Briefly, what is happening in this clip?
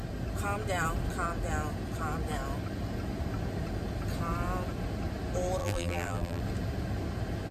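Steady low rumble of a car being driven, heard inside the cabin.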